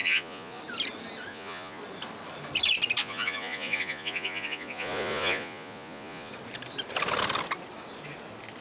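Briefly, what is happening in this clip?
A flock of budgerigars calling: scattered short chirps and brief spells of rapid chattering.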